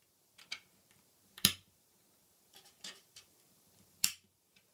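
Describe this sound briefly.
K'NEX plastic connectors being snapped together by hand.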